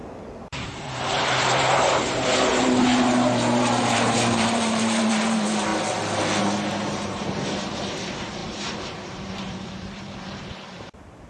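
Saab 2000 twin-turboprop airliner climbing out low overhead, its propellers giving a loud, steady hum. The pitch drops as it passes, and the sound fades away over the next several seconds.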